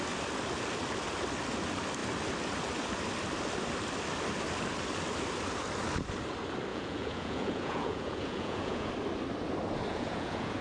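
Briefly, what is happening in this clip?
Small rocky creek running over stones, a steady rush of water.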